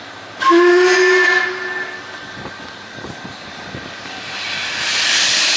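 Steam locomotive whistle sounding one blast, loud for about a second and then trailing off. From about four and a half seconds in, a hiss of steam builds and holds as the locomotive blows steam from its cylinder drain cocks.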